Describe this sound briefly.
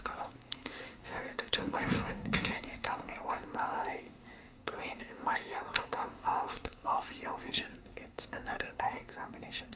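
A man whispering softly in short phrases.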